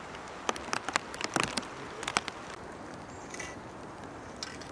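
Scattered sharp ticks and crackles over a steady hiss, thickest in the first two and a half seconds, then thinning out; a brief faint high chirp a little past halfway.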